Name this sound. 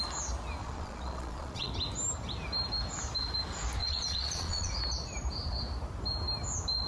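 songbird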